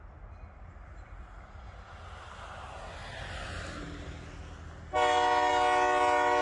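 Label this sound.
train horn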